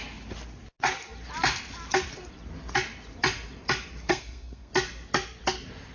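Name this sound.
chopping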